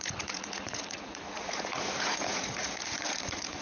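Crackling and rustling of dry vegetation: a run of irregular sharp crackles and crunches.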